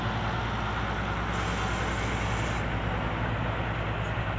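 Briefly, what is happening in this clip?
Diesel engine of a pneumatic-tyred road roller running steadily as it compacts fresh asphalt, a continuous low hum, with car traffic passing.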